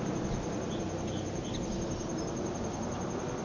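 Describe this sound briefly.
An insect trilling steadily at a high pitch with a fine, fast pulse, over a low, even rumble of outdoor background noise.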